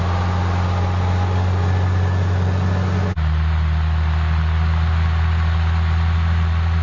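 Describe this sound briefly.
Fendt Favorit 818 tractor's six-cylinder diesel engine working under load while pulling a Väderstad Rapid seed drill. The engine note rises and falls a few times and holds steady the rest of the time, with two abrupt jumps in the sound.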